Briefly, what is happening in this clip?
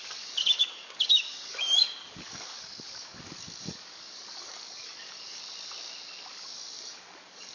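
Waterside ambience: a steady pulsing drone of insects over a hiss of water and breeze.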